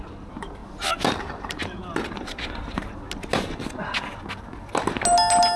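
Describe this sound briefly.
Tennis balls struck by rackets in doubles play.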